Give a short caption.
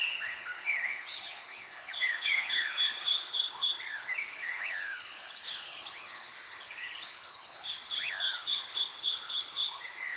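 Many birds chirping and calling over a steady high insect hum.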